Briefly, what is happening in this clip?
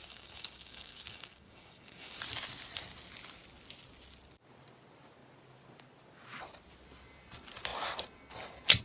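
Hands pressing into slime with a crunchy, grainy top layer that cracks and tears: a crackling hiss.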